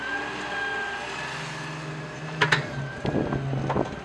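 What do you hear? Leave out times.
Wheeled excavator running, its engine humming under a steady high hydraulic whine while the bucket digs. There are a few sharp metal clanks.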